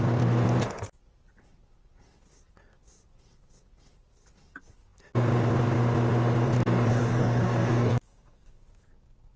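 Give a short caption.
Metal lathe running under power while single-point cutting a 5/8-18 thread.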